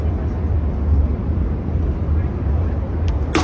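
A steady low hum, then near the end a single sharp crack of a cricket bat hitting the ball.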